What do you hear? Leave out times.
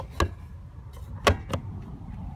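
Husqvarna Automower 315 robotic lawn mower starting up.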